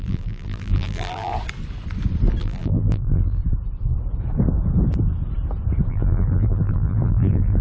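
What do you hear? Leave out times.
Rain falling steadily on the water and the boat, an even hiss.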